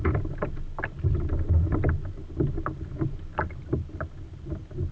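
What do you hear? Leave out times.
Water lapping and slapping against a plastic kayak hull, with many irregular sharp knocks and clicks.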